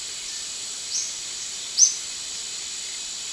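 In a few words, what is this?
insects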